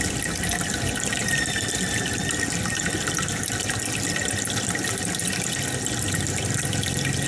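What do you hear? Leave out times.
Steady bubbling and trickling of aquarium water from an air-stone bubble stream, with fine crackling pops of bursting bubbles.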